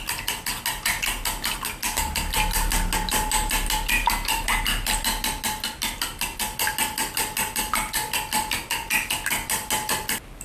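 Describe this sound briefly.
Wooden chopsticks beating eggs in a ceramic bowl.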